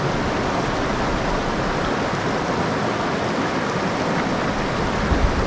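Steady rush of creek water flowing.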